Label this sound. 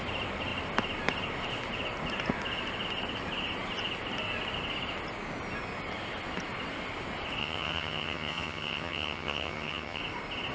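animal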